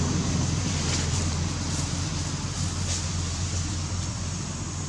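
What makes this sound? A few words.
engine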